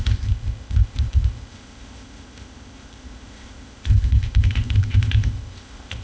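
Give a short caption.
Sparse, light clicks of a computer mouse and keyboard during retouching work.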